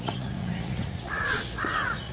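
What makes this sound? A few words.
crow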